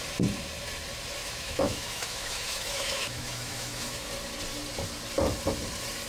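Shrimp, squid rings and fish pieces sizzling steadily in sesame oil in a wok as they are stirred. A spatula knocks against the pan a few times.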